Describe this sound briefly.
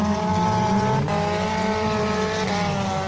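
Engines of several figure-8 race cars revving up and down at once, their pitches rising and falling and overlapping as the cars accelerate and slow.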